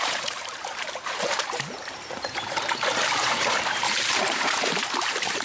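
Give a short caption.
Standard poodles splashing and wading through shallow river water in bouts, with a quieter spell in between.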